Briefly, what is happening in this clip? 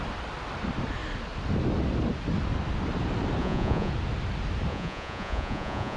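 Wind blowing across the microphone over surf breaking on a sandy beach.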